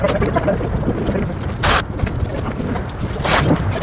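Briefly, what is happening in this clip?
Wind rumbling on the phone's microphone, with several short bursts of noise from gusts or handling.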